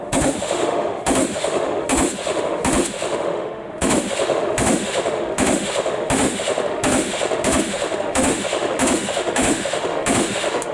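AKS-74U carbine firing 5.45×39 mm rounds as steady single shots, about one shot every three-quarters of a second, each sharp crack trailing off briefly.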